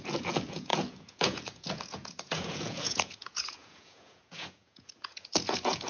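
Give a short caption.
Carpet being trimmed along the wall by hand with a knife: irregular tearing, crunching strokes as the blade cuts through the carpet backing, with rustling and scraping of the cut-off strip and a few knocks.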